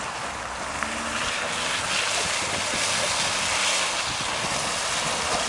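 Wind buffeting the microphone, with a Toyota RAV4's engine faintly audible underneath as it drives through the muddy field.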